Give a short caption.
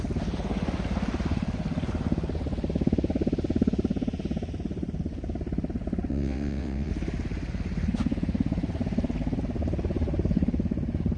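Boat motor running steadily, with a low hum under a rushing haze of water and wind noise.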